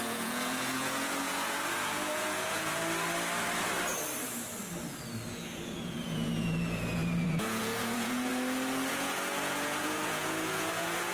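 Turbocharged Toyota 2JZ inline-six in a 350Z making wide-open-throttle pulls on a hub dyno: the revs climb steadily for about four seconds, then fall away as the throttle is lifted. A second pull, cut in about halfway, climbs again and drops off near the end.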